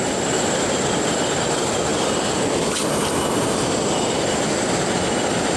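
Steady rushing of flowing river water, with a faint, thin high whine held throughout and one short click about three seconds in.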